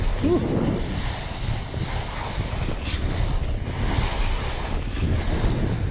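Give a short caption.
Wind rushing over an action camera's microphone on a fast ski descent, mixed with skis hissing and scraping over spring corn snow.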